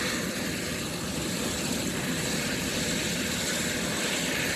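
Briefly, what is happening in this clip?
Eurocopter EC130 helicopter running on the ground: the single turboshaft engine whines steadily while the main rotor turns.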